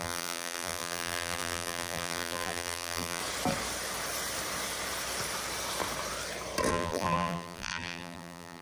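Sliced wine cap mushrooms frying with onions and cashews, a steady sizzle with a few faint ticks. Two loud clatters come about six and a half seconds in and a smaller one a second later, and then the sizzle drops away.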